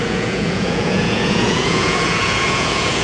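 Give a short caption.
Twin turbofan engines of a Virgin Blue Embraer E-Jet spooling up for takeoff.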